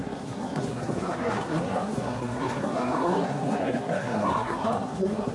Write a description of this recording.
dense travel movements on a platform of the main railway station - luggage transporter within people that rush to the train with their trolleys, international cityscapes - topographic field recordings and social ambiences